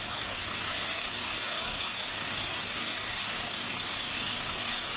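A heavy vehicle's engine idling steadily: a constant low hum under an even rushing noise, with no change in pace.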